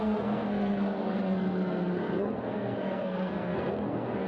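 MTE-tuned Lamborghini Gallardo's V10 engine running hard as the car passes at speed. Its pitch drops sharply right at the start as it goes by, then it holds a steady loud note as the car drives away down the track.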